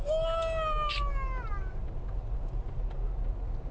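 A high voice draws out one long, wailing note for about a second and a half, then slides down in pitch at the end. The steady low rumble of a moving car runs underneath.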